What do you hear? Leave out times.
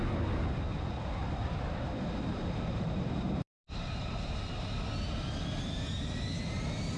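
F-35B's F135 jet engine running on a carrier flight deck: a steady jet roar with a high turbine whine.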